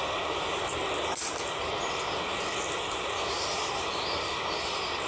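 A single sharp snip of hand scissors cutting through a thin loa bonsai branch about a second in, over a steady faint outdoor hiss.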